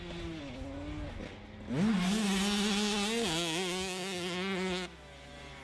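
2005 Honda CR125 two-stroke motocross engine revving hard: about one and a half seconds in it climbs sharply to high revs and holds there, dips briefly, holds again, then cuts off. Near the end come two short throttle blips.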